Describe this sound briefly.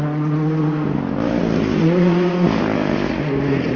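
Ford Fiesta Rally2 car's turbocharged engine revving hard on a tarmac stage, its pitch rising and falling through gear changes and corners. The sound jumps abruptly a few times from one passage to another.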